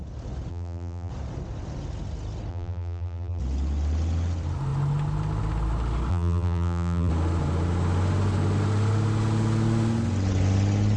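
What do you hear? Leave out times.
Light aircraft's piston engine starting.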